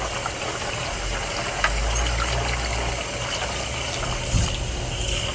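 Kitchen tap running into a basin of water in a sink, with the splashing and sloshing of hands rubbing a whole raw chicken under the stream. The water sound grows a little louder near the end.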